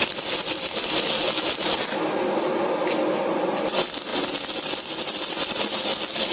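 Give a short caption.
Stick (arc) welding with a 2.6 mm electrode: the arc crackles and sizzles steadily, its crackle changing abruptly several times as the weld runs stop and start.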